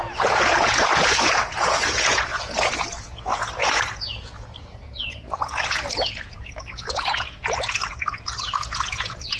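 Water splashing and sloshing in irregular bursts as caught fish thrash in a water-filled metal pot, loudest a second or two in.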